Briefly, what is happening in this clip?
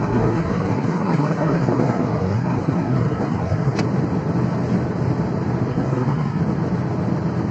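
Steady engine and tyre noise of a moving vehicle, heard from inside its cabin while driving through a tunnel.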